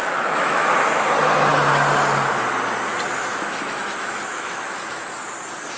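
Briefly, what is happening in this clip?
A motor vehicle passes.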